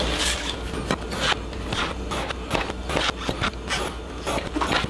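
Pencil scratching short lines across foam core along a steel square ruler: a string of faint, irregular scratches about two a second.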